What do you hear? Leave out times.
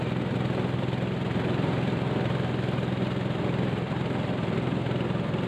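Engine-driven corn sheller running steadily while shelling corn, a constant machine drone that does not change.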